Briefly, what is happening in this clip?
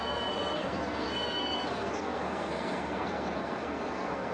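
Class 156 diesel multiple unit standing at a platform with its underfloor Cummins diesel engines idling steadily.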